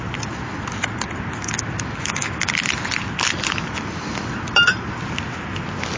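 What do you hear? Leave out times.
Camping cookware and a mug being handled.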